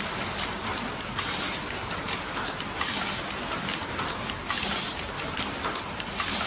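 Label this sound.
taping machine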